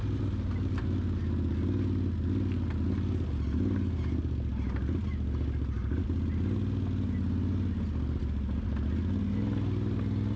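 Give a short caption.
Can-Am Outlander 850 ATV's V-twin engine running steadily on the trail, its pitch rising and falling a little with the throttle, with scattered light clicks and knocks over it.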